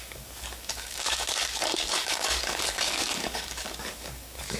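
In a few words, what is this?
pack wrapper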